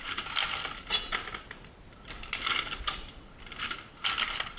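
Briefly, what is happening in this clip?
Dillon SL900 progressive shotshell reloading press being cycled by hand.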